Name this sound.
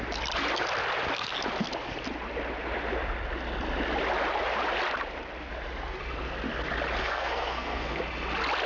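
lake waves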